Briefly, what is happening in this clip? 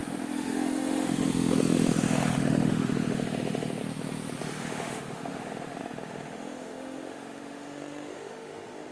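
Road traffic on a steep hill road.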